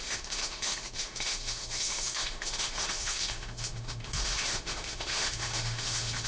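A foil trading-card pack wrapper is crinkled and torn open by hand, a dense crackle with a sharper rip about two seconds in. There is a single thump a couple of seconds later.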